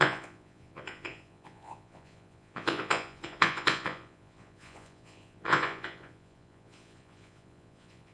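Glass yogurt jars clinking and knocking against one another and the plate as they are set down and shifted, in several short bursts. The busiest run comes about three seconds in and the last knock about six seconds in.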